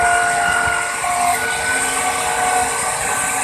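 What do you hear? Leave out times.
Handheld electric plunge router running at high speed with its bit cutting grooves into wood: a loud, steady whine over a high hiss, its pitch wavering slightly as the cut loads the motor.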